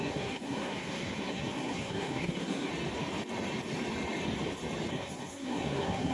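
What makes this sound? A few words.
train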